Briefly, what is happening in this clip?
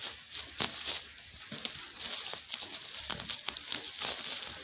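Woven plastic sacks crinkling and rustling under the paws of two playing kittens, in irregular scratchy crackles.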